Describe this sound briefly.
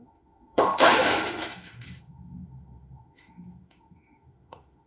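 Hand rubbing thick, wet masala paste onto tilapia in a pan: wet squishing and pressing.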